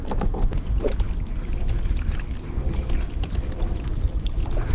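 Wind buffeting the microphone on open water, a steady low rumble, with a few light clicks in the first second.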